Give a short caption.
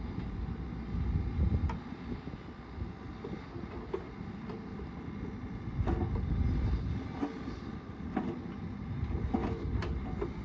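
2016 Bobcat E55 mini excavator's diesel engine running under hydraulic load as the boom, arm and bucket are worked, its loudness swelling and easing with each movement. Occasional short metallic knocks come from the moving attachment.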